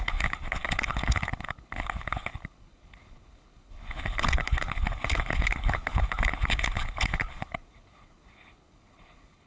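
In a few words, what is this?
camera jostling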